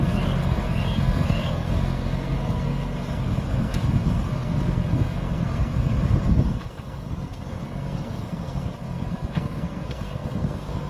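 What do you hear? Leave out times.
Compact tractor's diesel engine running steadily under load as it pulls a five-tine cultivator through dry soil.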